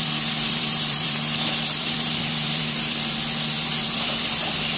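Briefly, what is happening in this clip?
Collated screw assembly machines running steadily: a constant low hum under a hiss, with a few faint clicks now and then.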